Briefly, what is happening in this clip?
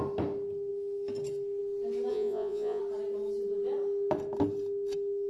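Loudspeaker fed by a low-frequency signal generator, playing a steady 400 Hz pure tone at about 80 dB for a sound-insulation test.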